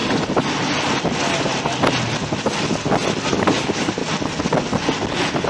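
Cabin noise inside a moving bus: a steady rush of engine, tyre and wind noise with frequent small rattles.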